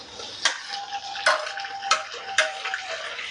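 Onions and garlic sizzling in hot oil in a nonstick wok as chopped tomatoes are tipped in, with about six sharp clicks and knocks from the spatula and plate against the pan.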